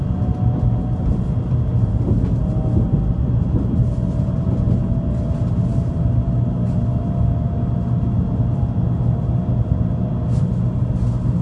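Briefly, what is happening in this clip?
Cabin noise inside a Tokaido Shinkansen train pulling away from a station and gathering speed: a steady low rumble of the running train.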